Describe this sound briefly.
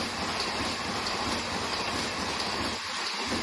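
A WAP-5 electric locomotive's horn sounds as it passes.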